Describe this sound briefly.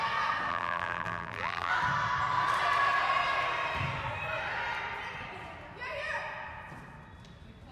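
Volleyball being played in a gym: sharp thuds of the ball off players' hands and the floor, with players and spectators shouting and cheering in between.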